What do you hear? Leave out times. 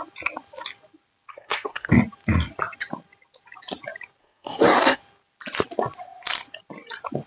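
People chewing and eating chicken curry with lemon rice (pulihora) close to the microphone: a steady run of short, irregular chewing and mouth sounds.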